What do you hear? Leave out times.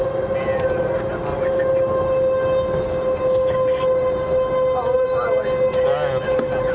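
Outdoor tornado warning siren sounding one steady, held tone whose pitch sags slightly, warning of the approaching tornado. It is heard from inside a moving vehicle over low road rumble.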